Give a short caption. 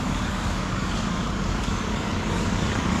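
Road traffic going by.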